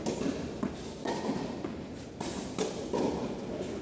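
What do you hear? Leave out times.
Tennis rally on a hard court.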